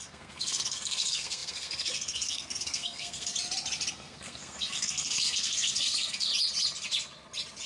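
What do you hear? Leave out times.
A flock of house sparrows chirping continuously, many calls overlapping into a busy chatter that swells and eases.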